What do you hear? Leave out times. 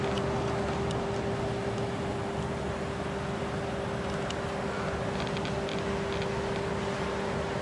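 A vehicle's engine running steadily: an even, unbroken noise with a low hum and one constant mid-pitched tone.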